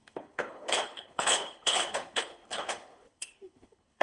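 Metal and ceramic kitchenware knocking and clinking as it is handled and put away: a dozen or so sharp, irregularly spaced knocks, some with a short metallic ring.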